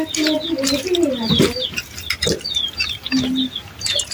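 Small birds chirping repeatedly in short high notes. A low, drawn-out animal-like call lasts through about the first second and a half and drops in pitch at its end, with a shorter one a little past the middle. Scattered sharp clicks come in between.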